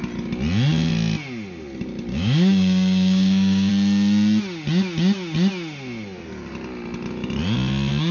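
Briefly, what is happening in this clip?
Ported big-bore Husqvarna 372XP two-stroke chainsaw idling steadily.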